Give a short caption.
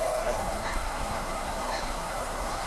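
Forest ambience with birds calling.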